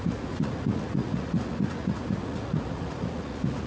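Soft, short low thumps repeating roughly three to four times a second over a faint steady room hum.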